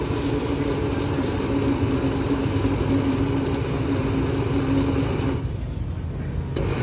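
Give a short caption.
Electric countertop blender motor running steadily with a steady hum, its jar covered with a cloth.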